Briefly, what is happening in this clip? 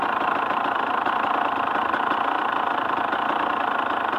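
Dirt bike engine running steadily at an unchanging pitch, without revving.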